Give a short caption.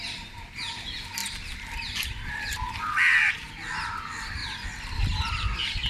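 Birds calling all around: crows among them, and smaller birds chirping.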